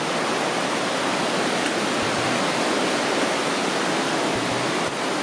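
A waterfall running steadily: an even, unbroken rush of falling water.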